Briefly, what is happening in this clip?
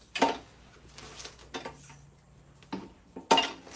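Harbor Freight manual tire changer being worked by hand: irregular clanks and knocks of the steel bar against the machine and wheel, with rubber scraping as the bar is levered around the tire bead.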